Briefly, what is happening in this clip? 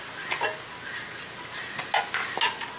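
A hand wrench working the nut on a track's carriage bolt, tightening to draw the track ends together: irregular light metal clicks.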